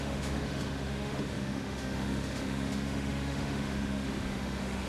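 Four-wheel-drive vehicle's engine running at a steady speed while driving over a rough dirt track, with a few light knocks and rattles.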